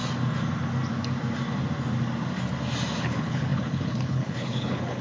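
Jalebi batter frying in hot oil in an iron kadai, a steady sizzle over a constant low hum.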